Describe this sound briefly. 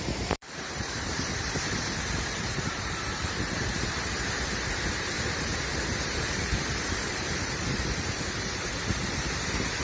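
Steady wash of ocean surf breaking on a sandy beach, mixed with wind rumbling on the microphone. The sound jumps abruptly a few times where the footage is cut.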